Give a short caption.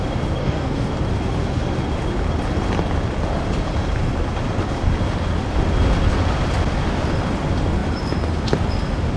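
Strong typhoon wind buffeting the action camera's microphone, a steady churning low rumble over city street and traffic noise, with a few brief ticks.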